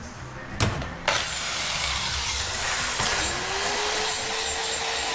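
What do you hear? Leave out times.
High-speed rotary grinder, of the die-grinder kind used for porting a cylinder head, grinding steadily.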